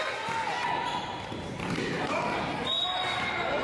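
A basketball bouncing on an indoor court, with voices in the gym around it and a sharp impact about halfway through.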